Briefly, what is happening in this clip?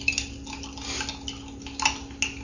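Metal spoon stirring dye in a glass mason jar.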